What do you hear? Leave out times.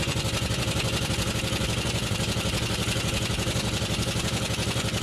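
Impact wrench breaking loose the head bolts on a Caterpillar 3406B cylinder head.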